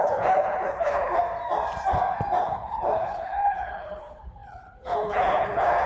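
A dog giving long, drawn-out pitched cries: one stretch lasting about four seconds, a brief pause, then another starting about five seconds in.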